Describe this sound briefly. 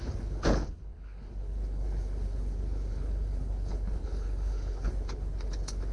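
Jeep Wrangler TJ's 4.0-litre inline-six running, a deep steady rumble that grows a little louder as the Jeep moves off.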